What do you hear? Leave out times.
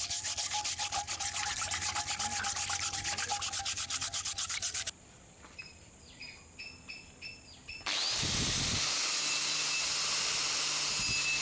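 A stiff brass wire brush scrubbing rust off a cast-iron charcoal iron in water, in quick steady strokes.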